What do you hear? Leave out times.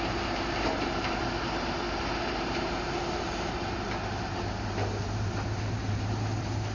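Sugarcane harvester cutting cane, its diesel engine and chopping and elevator machinery running in a loud, steady drone with a strong low hum. A New Holland tractor's engine runs alongside it while pulling the cane trailer.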